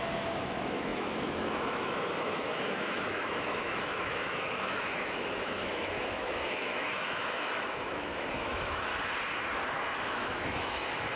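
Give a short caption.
Turbofan engines of a Boeing 737 Classic freighter running at taxi power. A steady loud rush, with a faint high whine on top.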